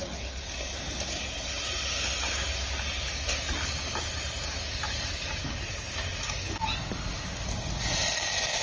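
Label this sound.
water pouring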